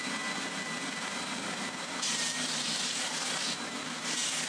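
Triton oscillating spindle and belt sander running with its sanding belt fitted: a steady motor whine over a hiss. Twice, about two seconds in and again near the end, a brighter, harsher hiss joins it as wood is pressed against the moving belt.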